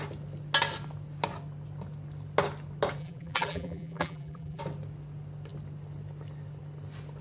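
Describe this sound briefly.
A spoon stirring in a steel pot of fish simmering in tomato sauce.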